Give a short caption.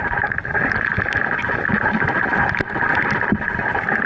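Underwater ambience picked up by a submerged camera: a steady hiss with many small clicks and crackles and occasional low thumps.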